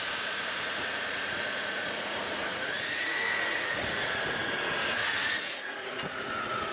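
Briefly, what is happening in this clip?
Abrasive chop saw cutting through a galvanised steel pipe: a steady grinding hiss with a thin whine.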